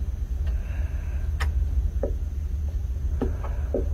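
A few faint, scattered clicks and taps as a glue stick is worked over construction paper on a tabletop, over a low steady hum.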